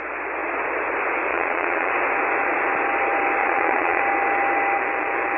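Ham radio receiver on single-sideband in the 40-metre band, giving steady band noise hiss between transmissions, with faint steady whistles of carriers in it.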